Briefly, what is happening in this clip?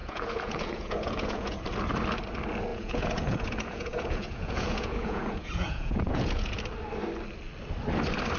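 Mountain bike rolling fast down a dirt flow trail, heard from a handlebar-mounted camera: tyres running over dirt, a steady low rumble of wind on the microphone, and the bike and its handlebar-mounted tripod rattling over bumps.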